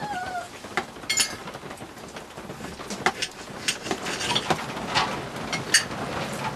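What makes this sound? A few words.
cat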